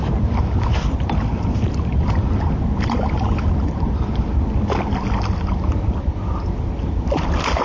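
Small hooked carp splashing at the surface with scattered small splashes and knocks, then a louder flurry of splashing near the end as it is drawn into the landing net, over a steady low rumble of wind and water.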